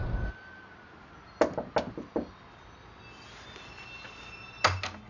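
Knocking on a door: a quick run of about four knocks about one and a half seconds in, then another cluster of knocks and thuds near the end.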